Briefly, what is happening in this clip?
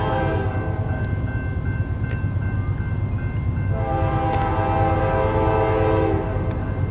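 Locomotive air horn sounding a series of blasts, mostly long with one short one, growing louder as the train nears the level crossing: the grade-crossing warning signal. A steady low rumble of the approaching train runs underneath.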